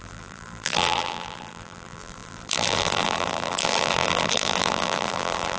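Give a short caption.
Radial drill press gearbox being shifted by hand.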